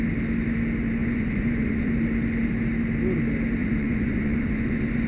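Fire engine running steadily at the scene, a constant droning hum with a low rumble underneath.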